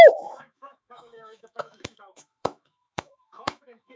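A short loud cry, then hand claps: six sharp single claps at uneven spacing through the second half.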